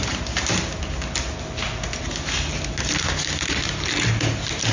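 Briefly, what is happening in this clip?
A kitten scrabbling about inside a paper-lined wooden crate.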